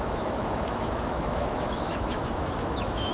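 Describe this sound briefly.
Scattered short, high chirps and twitters of small birds over a steady low background rumble.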